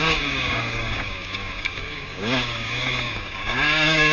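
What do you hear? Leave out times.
KTM 125cc two-stroke dirt bike engine being ridden hard, its pitch rising and falling over and over as the throttle is opened and closed, with wind rush over the microphone.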